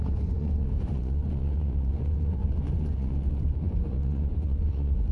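Inside the cabin of an Airbus A320 during the landing roll: a steady, loud low rumble of the airliner racing down the runway with its ground spoilers up, with a faint steady hum over it.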